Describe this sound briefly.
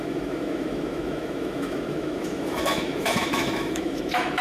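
Gloved hands handling small steel parts: scattered clicks, clacks and clinks as a magnetic base is set down on a metal sheet and washers and a nut are fitted onto it, over a steady hum.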